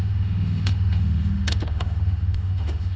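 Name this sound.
car engine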